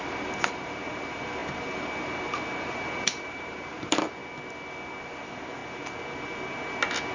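A handful of light clicks and taps from test tubes and a plastic transfer pipette being handled, the sharpest about three and four seconds in, over a steady room hum with a faint high whine.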